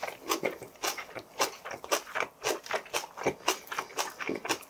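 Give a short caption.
Close-miked chewing: crisp, wet crunching of raw minari (Korean water parsley) stalks eaten with pork belly, many quick crunches with a few louder bites.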